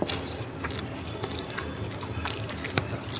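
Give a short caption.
Close-miked eating sounds of rice and curry eaten by hand: chewing with scattered short wet mouth clicks and smacks, and fingers squishing rice and curry together on a banana leaf.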